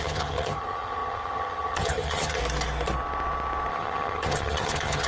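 Typing on a keyboard in three quick bursts of key clicks, over a steady low hum.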